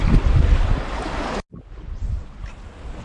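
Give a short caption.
Wind buffeting the microphone over the wash of the sea against rocks, gusty and rumbling.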